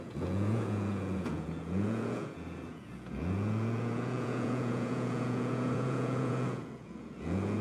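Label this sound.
backhoe loader engine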